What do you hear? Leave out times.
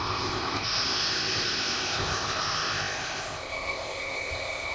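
Vacuum cleaner running steadily, pulling air through a perforated pegboard vacuum-forming box as a heated plastic sheet is drawn down over a canopy mold.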